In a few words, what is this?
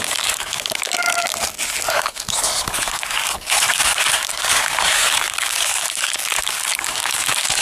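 paper wrapper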